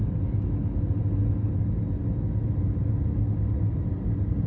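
Airbus A320-200 cabin noise while climbing out: a steady low drone of the engines and airflow heard from a window seat beside the engine, with a constant low hum and a fainter steady tone above it.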